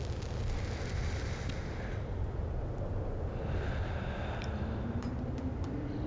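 A cigarette being lit with a lighter, with sharp clicks and crackling hiss, then a drag and a breathy exhale of smoke. A low steady rumble sits underneath, and a hum rises slowly near the end.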